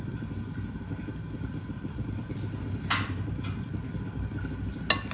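Metal spoon spreading egg-mayonnaise filling on sandwich bread: a soft scrape about two and a half seconds in and a sharp click near the end, over a steady low background hum.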